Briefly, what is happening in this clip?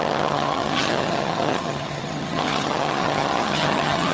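Heavy railway track-maintenance machine at work: its diesel engine runs steadily under a rattling, clattering mechanical noise with occasional knocks.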